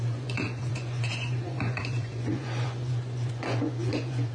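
Light clicks and taps of a rigid plastic toploader card holder being handled and set into a clear acrylic display stand, half a dozen separate small knocks, over a steady low hum.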